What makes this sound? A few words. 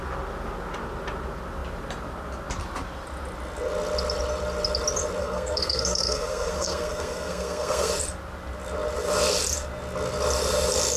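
rotary tool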